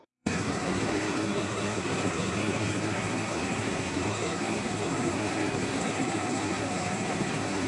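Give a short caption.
CNC lathe turning a long metal bar: a loud, steady machine hum with a constant hiss of cutting.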